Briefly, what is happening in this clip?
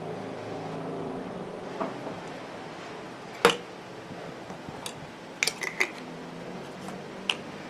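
Butterfly knife clinking against a glass bottle as it goes into the bottle and the bottle and cap are handled: a scatter of sharp clinks and taps.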